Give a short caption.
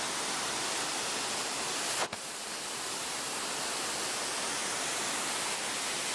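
Waterfall: a steady rush of falling water.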